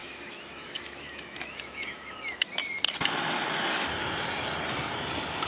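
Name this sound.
camping stove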